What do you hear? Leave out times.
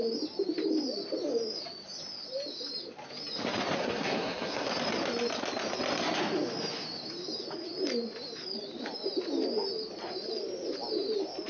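A flock of domestic pigeons cooing continuously while feeding.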